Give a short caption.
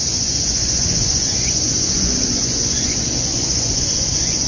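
Steady, high-pitched chorus of insects singing without a break.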